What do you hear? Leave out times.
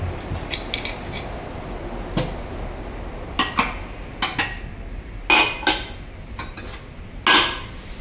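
Scattered light clinks and taps of small hard objects, about a dozen, several ringing briefly.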